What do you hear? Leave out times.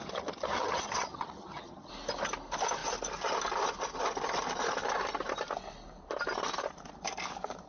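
Rummaging: a run of rustles, clicks and metallic clinks as objects are handled and moved about.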